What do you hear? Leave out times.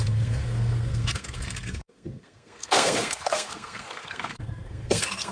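A car tyre slowly crushing objects.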